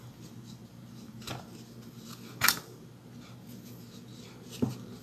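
Hands working a small fabric doll and a wooden stick: a few faint, brief rustles and taps, the sharpest near the middle, over a low steady hum.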